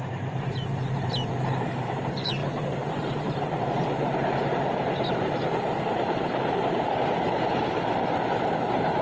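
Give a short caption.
GE U20 diesel-electric locomotive hauling a passenger train over a steel girder bridge.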